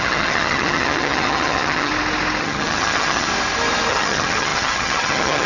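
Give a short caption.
Diesel engine of a Scania tree-spade truck running steadily.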